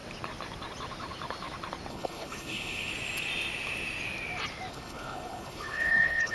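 High, thin animal calls from about five and a half seconds in: one note held with short breaks, with short lower chirps repeating around it.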